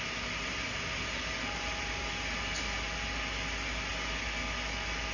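3D printer's cooling fans running with a steady hiss. A thin steady whine comes in under it about two seconds in, and there is one short click near the three-second mark.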